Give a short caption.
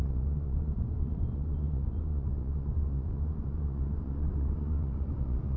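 Motorcycle engines running in a steady, loud rumble.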